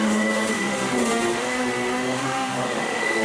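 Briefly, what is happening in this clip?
Sanitaire SC899 upright vacuum cleaner running over a carpet entrance mat. Its motor pitch wavers up and down as the nozzle is pushed back and forth, over a steady high whine, with a gritty crunch as road salt is picked up from the mat.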